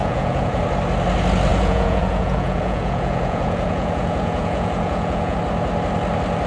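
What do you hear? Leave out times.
Diesel-electric locomotive engine running with a steady low drone.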